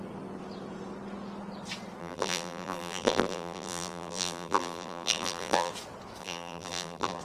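Tennis rally sounds: a series of sharp ball strikes and bounces starting about two and a half seconds in, with short shoe scuffs on the court between them. A low steady hum runs underneath and stops about five and a half seconds in.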